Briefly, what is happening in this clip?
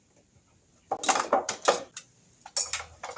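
Screwdriver and metal brush cutter engine parts clinking and clattering during disassembly.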